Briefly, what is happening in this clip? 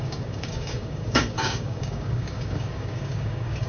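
Gas stove burner running with a steady low rumble under a whole fish grilling on a wire rack. The fish gives light sizzling and scattered crackling ticks.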